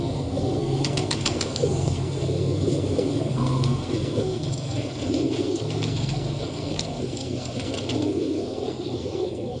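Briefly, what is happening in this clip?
Domestic pigeons cooing: a continuous low, warbling coo, with a few faint clicks.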